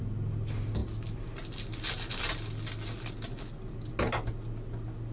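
Glossy Panini Select basketball cards being flipped and slid against each other in the hands, a run of quick clicks and rustles followed by one sharp snap about three and a half seconds in, over a steady low hum.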